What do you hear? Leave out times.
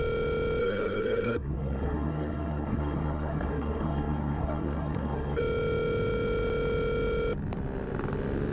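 Telephone ringback tone of an outgoing call.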